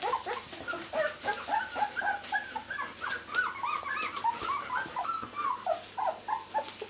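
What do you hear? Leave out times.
Two-week-old miniature labradoodle puppies whimpering and squeaking.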